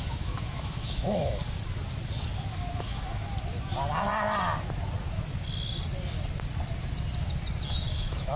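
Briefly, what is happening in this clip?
Outdoor field ambience.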